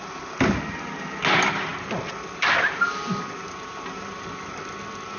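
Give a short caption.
Roll film laminator running, its drive motor giving a steady hum and whine.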